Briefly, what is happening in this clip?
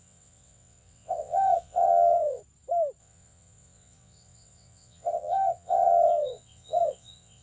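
Spotted dove cooing.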